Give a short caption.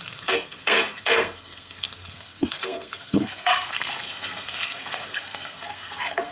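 Spice powders and paste sizzling in hot oil in a nonstick kadhai while a steel ladle stirs them in. Several sharp metal clinks and scrapes against the pan break in.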